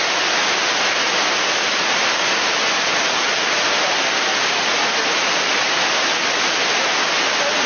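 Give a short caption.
Steady, loud rush of Hogenakkal Falls, a large waterfall on the Kaveri River, its water pouring over and crashing onto rock.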